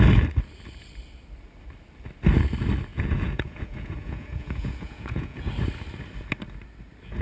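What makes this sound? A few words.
wind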